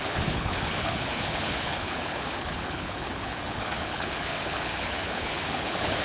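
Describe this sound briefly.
Ocean surf breaking and washing over a rocky shore, a steady rushing wash.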